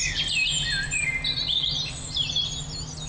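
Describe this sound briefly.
A dense chorus of small birds chirping and singing without a break, many short high calls and trills overlapping.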